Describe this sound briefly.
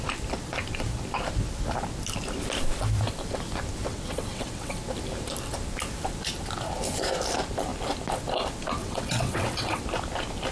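Close-miked eating: biting and chewing pan-fried shrimp dumplings and rice-cake soup, many small crisp crunches and mouth clicks.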